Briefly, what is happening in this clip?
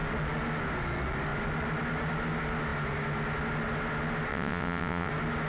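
JJRC H12C quadcopter's four motors and propellers whining steadily, picked up close by the drone's own onboard camera mic while it flies at 50% power.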